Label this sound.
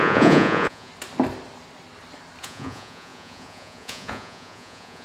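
stirring stick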